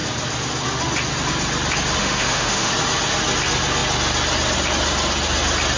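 Engine of a parked Mahindra SUV idling steadily, a low hum that grows slowly louder, with a few faint clicks.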